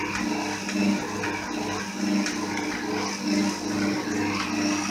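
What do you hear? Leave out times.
Kitchen stand mixer's electric motor running with the dough hook kneading stiff bread dough: a steady motor hum that wavers in loudness as the dough is worked.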